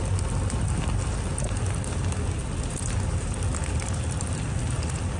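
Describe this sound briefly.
Charcoal fire burning under foil-wrapped chicken.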